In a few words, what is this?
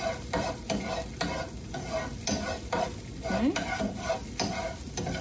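stirring pan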